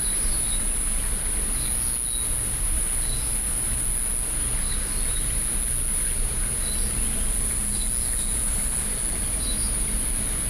復興區壽山宮, Taoyuan City - Small countryside
Bird call, Small countryside, The plane flew through, Frog